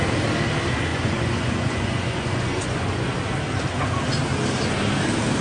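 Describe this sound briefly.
Steady street-traffic rumble of passing engines, mixed with the hiss of oil deep-frying battered banana pieces, and a few light clicks.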